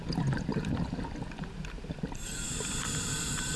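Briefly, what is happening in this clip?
Scuba regulator breathing heard underwater.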